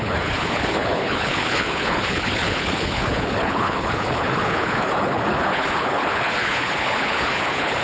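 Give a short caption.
Loud, steady rush of wind buffeting the camera's microphone during skydiving freefall.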